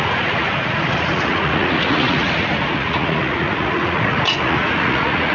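Chapli kababs frying in a wide pan of hot oil: a steady sizzle, with light street traffic behind it. One sharp metal clink, the spatula against the pan, about two-thirds of the way in.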